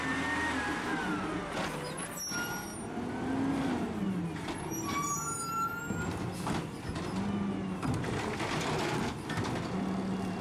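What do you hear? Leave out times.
Natural-gas automated side-loader garbage truck at work: the engine speeds up and drops back again and again as the hydraulic arm lifts and dumps carts. Bangs of carts and hisses of air brakes come in between.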